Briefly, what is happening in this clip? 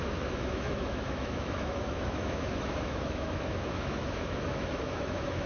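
Steady low drone of river passenger launches' diesel engines running under way, mixed with the rush of churning water.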